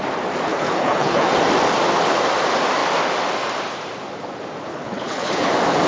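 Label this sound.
ocean waves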